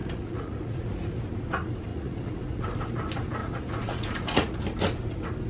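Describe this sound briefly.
Cat chewing and tearing at a crumpled paper ball.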